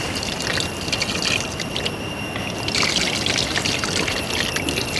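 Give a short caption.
Tamarind water being poured and trickling, softly and in uneven spells, over pieces of cut stingray as a souring marinade.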